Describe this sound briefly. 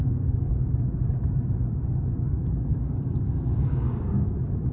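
A car driving along an open road, heard from inside the cabin: a steady low rumble of tyre and engine noise.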